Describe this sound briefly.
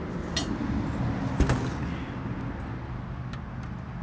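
A vehicle engine idling steadily, with a few knocks and clatters of objects being handled in a pickup bed.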